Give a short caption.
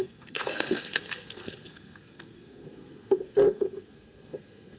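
A hooked catfish thrashing at the surface beside a kayak: bursts of splashing and sloshing water.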